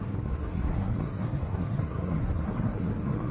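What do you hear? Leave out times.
Wind rushing over the camera microphone during a paraglider flight: a steady low rumble that holds at one level throughout.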